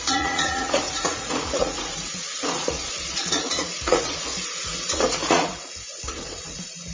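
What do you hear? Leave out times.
Sliced onions sizzling in hot oil in an aluminium pot, with a metal spoon stirring and scraping against the pot.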